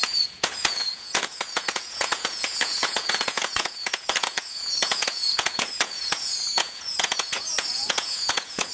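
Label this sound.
firecrackers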